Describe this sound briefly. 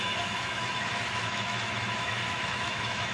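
Model railroad freight cars rolling past on the track: a steady mechanical rattle of small wheels on the rails.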